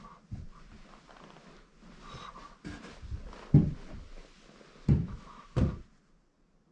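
Footsteps and thumps on old wooden floorboards, a handful of heavy steps with creaks in between, the loudest near the middle and end. They stop suddenly shortly before the end.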